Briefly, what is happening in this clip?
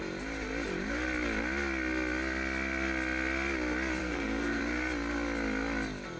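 Yamaha Raptor 350 quad with a swapped-in Honda CB500 engine revving hard under load up a sand hill.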